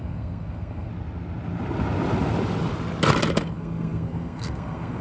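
Steady sea surf and wind noise on the shore, with a brief clatter of small toy cars being handled a little over two and a half seconds in.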